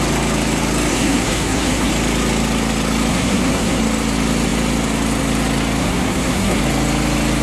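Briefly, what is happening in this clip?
Small gasoline engine of a Norwood LM30 portable bandsaw sawmill running steadily under load while the band blade cuts lengthwise through a log.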